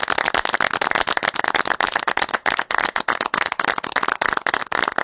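A dense, rapid patter of many small, sharp clicks at a steady level.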